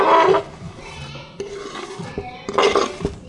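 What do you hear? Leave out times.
Kitchen knife chopping spring onions on a bamboo cutting board.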